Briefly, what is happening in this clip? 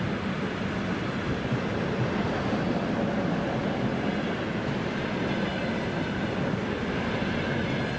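EP20 electric locomotive and its double-deck passenger coaches passing close at speed.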